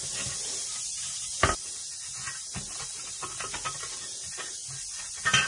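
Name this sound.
wiping metal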